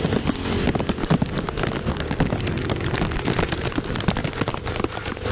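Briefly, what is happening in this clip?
Heavy tropical downpour: a dense, irregular crackle of raindrops striking close to the microphone over a steady rush of rain, with a low rumble underneath.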